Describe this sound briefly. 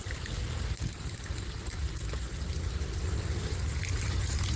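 Wind rumbling on the microphone, with sharp clicks of metal tongs and kitchen scissors against the griddle as beef is cut and turned, over the sizzle of meat frying on the hot plate.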